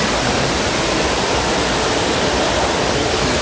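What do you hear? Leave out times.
Steady rushing-water din of an indoor water park hall, an even wash of noise without breaks.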